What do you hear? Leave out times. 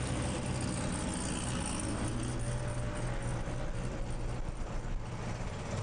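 Steady low engine hum with rolling and wind noise, heard from a moving golf cart.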